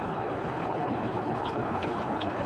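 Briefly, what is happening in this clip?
Steady road and engine noise inside the cabin of a Cadillac Escalade cruising on a highway.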